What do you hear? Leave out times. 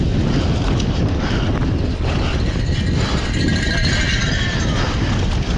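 Downhill mountain bike descending fast over dry dirt: wind buffeting the microphone with a heavy rumble, tyres on the ground, and the bike knocking and rattling over bumps throughout.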